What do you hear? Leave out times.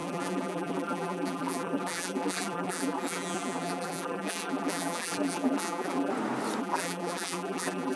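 Deck of cards being shuffled by hand.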